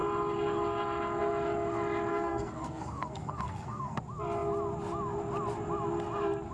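Siren sounding a fast repeating falling yelp, about two and a half sweeps a second, over a steady multi-tone horn-like blare that drops out twice.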